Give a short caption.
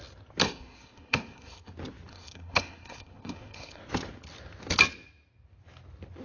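Hand ratchet clicking as it is worked back and forth on a thread-locked Torx T50 bolt of a seat-belt pretensioner.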